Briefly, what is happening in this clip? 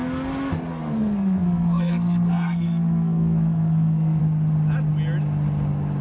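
Turbocharged 1JZ-GTE VVTi inline-six engine heard from inside the cabin, driven through the gears: the engine note holds steady at moderate revs.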